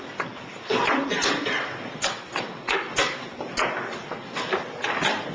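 Wooden chess pieces set down on the board and the chess clock pressed, a quick irregular run of about a dozen sharp clicks and knocks.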